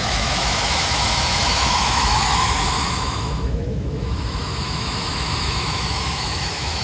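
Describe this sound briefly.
Air hissing in and out of a crack in coastal lava rock as the surf pushes and draws it, in four long breaths with a short pause between each, over the low rumble of the waves.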